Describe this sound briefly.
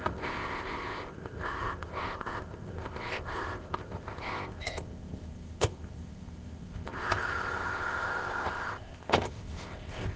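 Cricut cutting machine's motors whirring in quick stop-start moves as the blade carriage traces a cut over cardstock on the mat, a cut the owner says the machine is not making.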